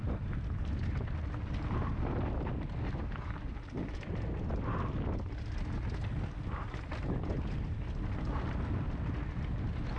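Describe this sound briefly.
Mountain bike rattling and clattering over rough trail at speed, with heavy wind buffeting the camera microphone and a few short squeaks now and then.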